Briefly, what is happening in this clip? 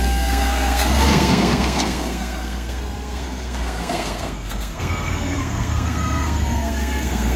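SDLG wheel loader's diesel engine running under load, its note rising and falling as it lifts and tips a bucket of coal into a truck trailer.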